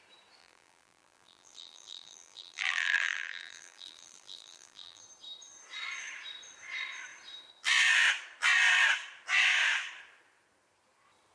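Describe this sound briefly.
Crows cawing: runs of harsh, repeated caws with short pauses between the runs.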